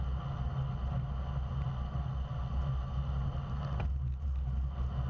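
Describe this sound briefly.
Loud, steady wind rumble buffeting a bike-mounted action camera's microphone as a road bike rides at racing speed, with road tyres rolling on asphalt underneath.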